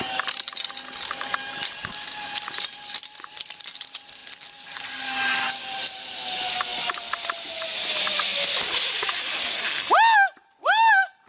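Zipline trolley running along the steel cable: one long whine that rises a little and then sinks and fades over about nine seconds, with clinks and knocks from clips and the wooden platform. About nine and a half seconds in come three loud calls, each rising and falling in pitch.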